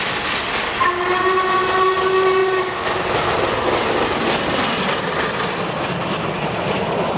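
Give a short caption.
Steam-hauled train passing close by.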